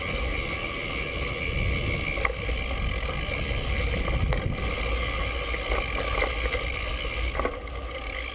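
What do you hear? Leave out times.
Mountain bike rolling over a dirt trail, heard through a handlebar-mounted camera: a steady low rumble with occasional sharp knocks and rattles from bumps.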